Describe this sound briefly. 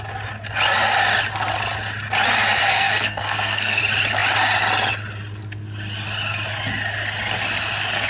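Small electric RC car's motor whining as it drives on the road.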